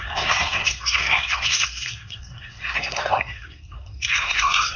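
Water splashing and sloshing in a plastic tub as a baby monkey thrashes about in it, in three bursts of a second or two each.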